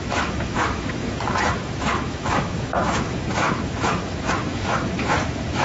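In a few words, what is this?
slicker brush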